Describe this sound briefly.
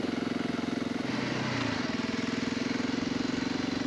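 Dual-sport motorcycle engine running under way on a dirt trail.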